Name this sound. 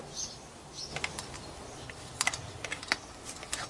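angle grinder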